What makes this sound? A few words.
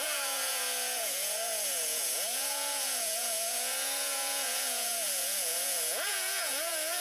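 air grinder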